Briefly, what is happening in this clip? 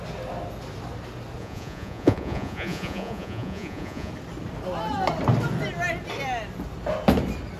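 Bowling alley noise.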